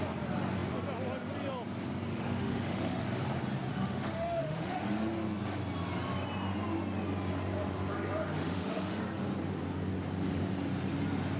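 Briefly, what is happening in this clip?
Several demolition-derby minivan engines running hard together, revving up and down several times as the vans push and ram each other.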